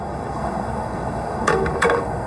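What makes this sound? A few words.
metal clink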